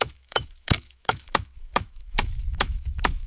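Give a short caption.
Wood being chopped.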